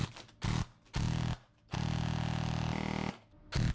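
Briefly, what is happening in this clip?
Custom DSG (dual-sector-gear) airsoft electric rifle firing on full auto at a plastic mask. It fires a string of short bursts.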